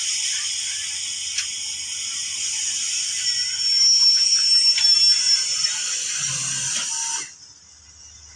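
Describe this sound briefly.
Passenger coaches of a departing train rolling slowly past: a steady low rumble with wheels clicking over rail joints.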